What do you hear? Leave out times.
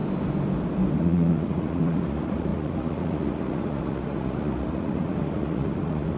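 Car driving on a road.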